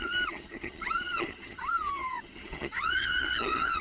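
A child's high-pitched squeals of excitement while sledding downhill. The first long squeal ends about half a second in, two shorter ones follow (the second falling in pitch), and a long wavering squeal comes near the end, all over the rushing scrape of the sled sliding on snow.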